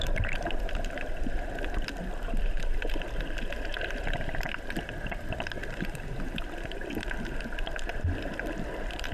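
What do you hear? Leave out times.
Underwater sound heard through a submerged camera: muffled water movement and gurgling bubbles, with many scattered short clicks over a low rumble.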